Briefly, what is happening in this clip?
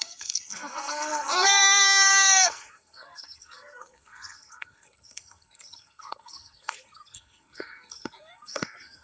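Goat bleating.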